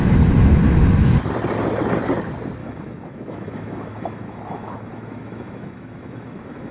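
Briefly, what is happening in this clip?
Motorcycle riding at highway speed: loud wind rush on the microphone over a steady engine drone.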